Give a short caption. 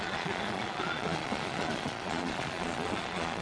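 Freight train of boxcars rolling past, a steady rumble and rattle of steel wheels on the rails. Now and then a sharp clank sounds as wheels cross rail joints.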